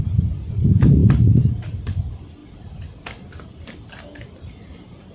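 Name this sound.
cards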